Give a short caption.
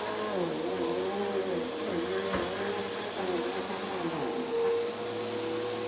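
Helix Turbo upright vacuum cleaner running with a steady motor whine while its hose wand is in use.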